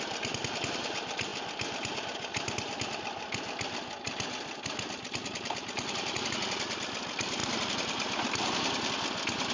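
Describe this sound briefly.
Old riding lawn mower's engine running under way, its exhaust a rapid, sharp, even beat.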